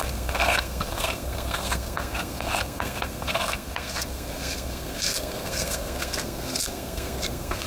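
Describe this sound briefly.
Close-up handling sounds from gloved hands working on a small knife.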